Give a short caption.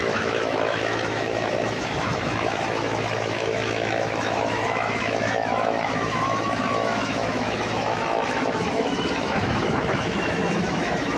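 Mi-17-type twin-turbine military transport helicopter lifting off and climbing away overhead: loud, steady rotor chop and turbine noise.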